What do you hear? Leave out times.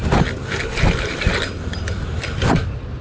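A dozen or so irregular knocks and scuffs.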